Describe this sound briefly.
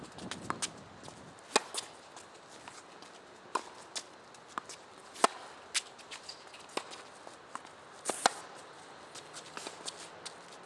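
Tennis rally on an outdoor hard court.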